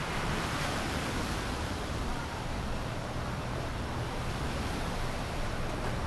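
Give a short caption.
Steady rush of sea water washing against the waterfront, with wind rumbling on the microphone underneath.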